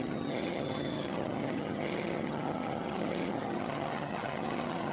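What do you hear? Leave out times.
Football crowd and sideline players shouting and cheering as a kickoff is set up, many voices overlapping, over a steady low rumble.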